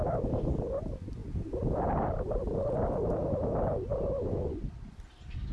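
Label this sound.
wind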